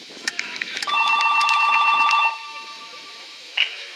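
A referee's pea whistle blown once, a single trilling blast of about a second and a half starting about a second in, signalling the penalty goal. A few faint knocks come just before it.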